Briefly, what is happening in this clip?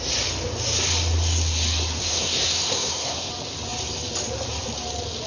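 Batter sizzling and hissing as it is poured onto a hot nonstick pan.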